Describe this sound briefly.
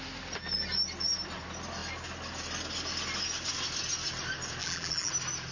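Bulldozer's diesel engine running steadily.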